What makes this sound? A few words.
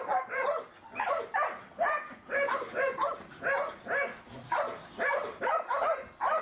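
dog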